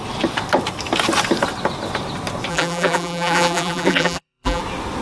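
Hand pump working gear oil into a truck's rear differential through a hose in the fill hole: faint, irregular plastic clicks and clacks. The sound stops abruptly about four seconds in.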